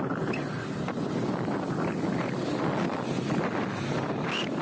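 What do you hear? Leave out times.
Wind rushing over the microphone of a moving motorcycle, with a steady low engine and road hum beneath.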